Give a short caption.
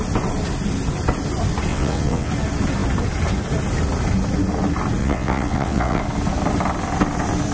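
Passenger coaches of a departing steam-hauled train rolling past at low speed, wheels clicking over the rail joints, with steam hissing from under the carriages.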